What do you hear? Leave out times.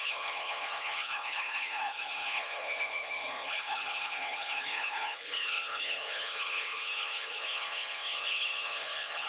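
Electric angle grinder with a wire brush stripping paint and rust off a truck grille ahead of primer. The motor's steady whine dips in pitch each time the brush is pressed onto the metal.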